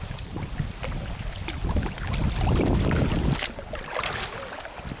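Kayak paddle strokes splashing and water moving along the hull in calm sea, as an irregular run of short splashes over wind rumbling on the microphone.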